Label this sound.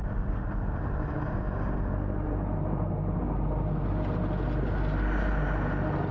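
underwater rumble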